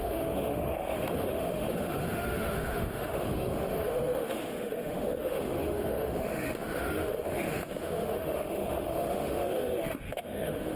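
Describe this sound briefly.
Skateboard wheels rolling over concrete in a continuous loud rumble as the board carves through the park's bowls and transitions, with a sharp knock late on.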